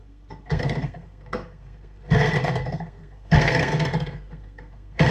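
Small twin-cylinder Stirling engine's linkage and flywheel clattering with rapid ticks in short spurts of under a second, about five times, rather than running steadily. The owner puts its poor running down to too little heat from the burners.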